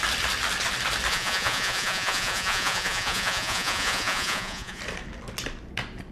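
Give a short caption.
Ice rattling hard inside a Boston shaker (metal tin capped with a mixing glass) being shaken vigorously.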